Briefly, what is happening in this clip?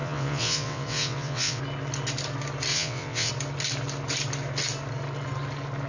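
Hand-twisted pepper mill grinding pepper.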